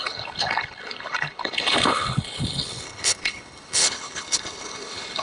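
A cast with a spinning rod and reel: a swish about two seconds in, then a faint steady hiss of line and reel, broken by one sharp click about three and a half seconds in.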